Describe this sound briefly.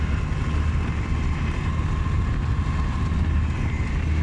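22 hp Predator V-twin engine on a Mud-Skipper surface-drive mud motor, running steadily under load as the boat moves across the water.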